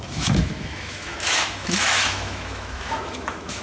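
A single sharp thump about half a second in, followed by two brief rustles.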